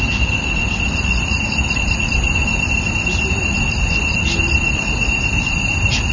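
Steady high-pitched chorus of night insects, over the low rumble of wind on the microphone.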